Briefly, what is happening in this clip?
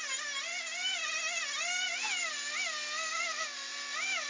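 Electric angle grinder working rusted sheet metal on the rocker panel, its motor whine wavering up and down as it is pressed into the metal and eased off.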